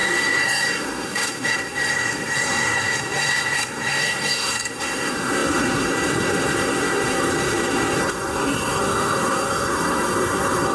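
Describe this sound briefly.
AXYZ CNC router spindle running at speed and milling Precision Board Plus urethane sign board: a steady high whine over a rushing noise. The tone and texture shift several times.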